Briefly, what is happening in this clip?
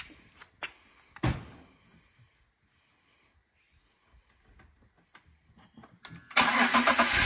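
2004 BMW 330Ci E46's 3.0-litre M54 inline-six cold-starting.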